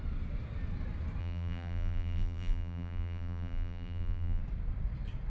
榮星公園, Taipei - Entrance to the park
Entrance to the park, Traffic Sound, the sound of the Kids playing game, Being compiled and ready to break the market, Binaural recordings, Zoom H4n+ Soundman OKM II
Taipei City, Taiwan